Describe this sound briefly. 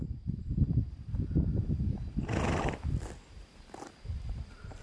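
A ridden horse walking on an asphalt road toward the microphone.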